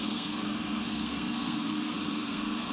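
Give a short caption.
Monarch 10EE lathe running steadily.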